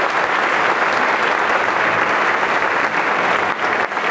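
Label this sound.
applause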